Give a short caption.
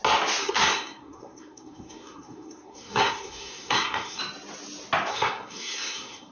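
Dishes and kitchen utensils clattering in a run of separate sharp knocks.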